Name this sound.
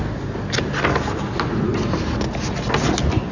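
paper pages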